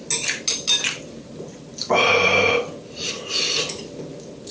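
Chopsticks clinking several times against a ceramic ramen bowl as noodles are stirred and picked up, then a loud breathy sound of under a second, a little after one and a half seconds in.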